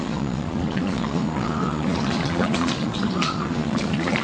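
Kayak paddling: paddle blades stroking through the water and water trickling off them, with scattered light clicks.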